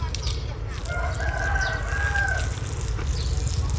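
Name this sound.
rooster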